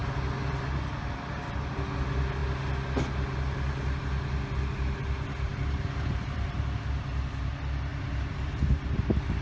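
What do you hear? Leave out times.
RM 90GO! tracked compact crusher's diesel engine running steadily under remote control.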